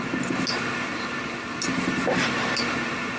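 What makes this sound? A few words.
computer mouse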